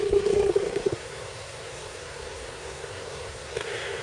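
A faint, rough buzzing hum for about the first second, then near-silent room tone with a faint tick near the end.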